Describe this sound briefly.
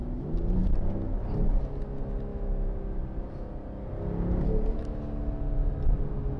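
Mercedes E450's 3.0-litre turbocharged inline-six heard from inside the cabin, revving up under acceleration over road and tyre rumble.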